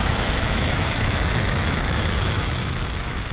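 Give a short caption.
Falcon 9 first stage's nine Merlin 1D engines during ascent, heard from the ground as a continuous rocket rumble.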